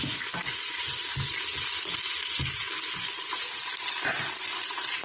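Sliced onions, garlic and tomato sizzling steadily in oil in the inner pot of an electric pressure cooker, stirred and scraped with a plastic spoon. A single sharp click comes about three-quarters of the way through.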